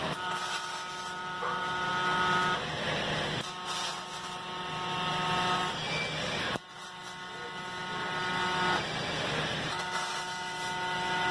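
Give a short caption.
Robotic arc welding on steel rotor plates.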